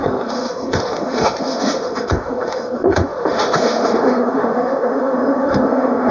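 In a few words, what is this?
hatchet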